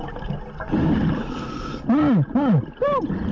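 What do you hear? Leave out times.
Underwater recording of scuba breathing.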